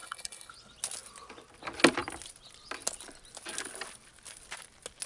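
Handling noise from a coiled shower hose and its sprayer head being lifted and untangled: scattered clicks, light rustles and small knocks, the sharpest knock about one and a half seconds in.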